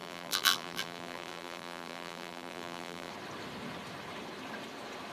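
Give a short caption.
Metal spoon set down against a soup bowl.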